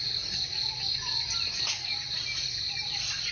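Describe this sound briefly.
Steady high-pitched insect drone, a continuous trill.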